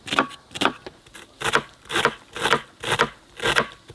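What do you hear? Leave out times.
Large kitchen knife chopping onion on a wooden cutting board.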